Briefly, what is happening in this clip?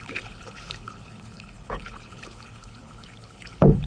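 Kayak paddling on calm water: the paddle dipping and water dripping and trickling off the blade in small scattered splashes.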